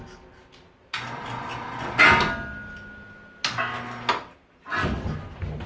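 Handling noise from a large cut-out template being picked up and moved over a workbench: four bouts of knocks and clatter. The loudest knock, about two seconds in, is followed by a brief ringing tone, like metal struck on the bench.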